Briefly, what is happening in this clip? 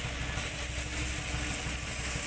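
Compact excavator's diesel engine running steadily while it works its bucket in a gravel pile.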